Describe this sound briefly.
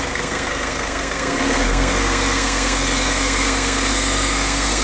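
Peugeot 407 1.6 HDi diesel engine idling steadily while it runs on injector cleaner fed straight into its fuel circuit from a bottle; the owner feels it starting to run smoother.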